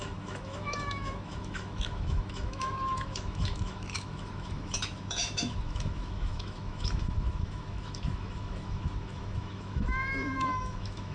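A cat meowing in short calls: one about a second in, another around three seconds, and one near the end. A few sharp clinks come in between, from spoons on dishes.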